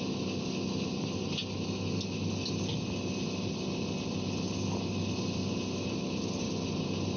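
Electric shoe-polishing machine running with a steady motor hum, its spinning brush wheel buffing wax on a leather shoe as the shoe is worked gently back and forth against it.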